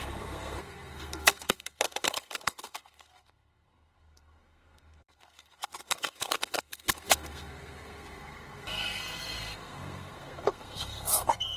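Car tyre rolling slowly over a tray of candy balls, a rapid run of sharp cracks and pops as they burst, over a low engine rumble; a few seconds later plastic party horns crack and snap under the tyre, and a brief buzzing tone sounds. Near the end a rubber chicken starts to squeal under the tyre, falling in pitch.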